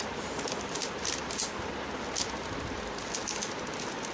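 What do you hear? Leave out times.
Plastic 3x3 puzzle cube having its layers turned fast by hand: irregular sharp clicks and clacks as the layers turn and snap into line, coming in quick spurts over a steady background hiss.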